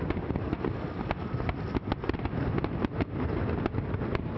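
Fireworks display: aerial shells bursting in quick succession, many sharp bangs a second over a continuous low rumble.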